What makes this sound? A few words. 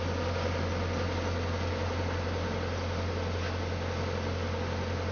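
air compressor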